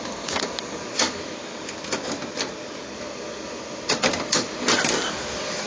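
Computer case fans running with a steady whoosh, broken by scattered light clicks and knocks, the sharpest about a second in and a quick run of them near the end.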